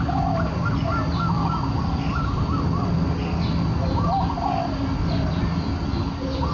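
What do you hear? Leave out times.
Wild birds calling across open wetland: short hooting and cooing notes scattered all through, over a steady low rumble.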